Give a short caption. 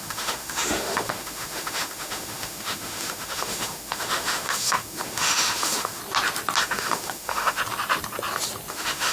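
Xiaomi Mijia rollerball pen writing on a sheet of paper: scratchy strokes that come and go, with a few sharp ticks.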